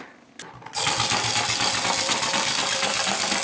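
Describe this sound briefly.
Small motor and gears of a radio-controlled toy caterpillar buzzing and rattling as it crawls across the floor.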